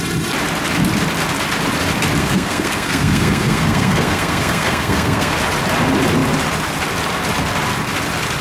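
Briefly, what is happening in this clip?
Continuous rolling thunder from a supercell thunderstorm.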